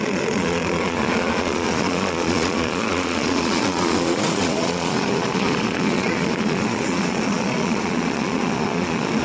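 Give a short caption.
A pack of dirt-track racing karts with small engines running hard at race speed, a steady engine drone that swells and eases a few times.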